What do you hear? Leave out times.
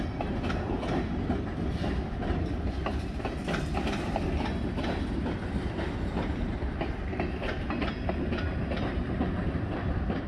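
Freight train cars (covered hoppers, boxcars and gondolas) rolling past on the rails: a steady rumble of wheels with rapid clickety-clack over the rail joints.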